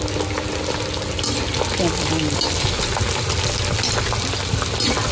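Metal spatula stirring and scraping pieces of meat in a wok, with a steady sizzle of frying. Sharp clinks of the spatula against the pan come a few times, the loudest about halfway through.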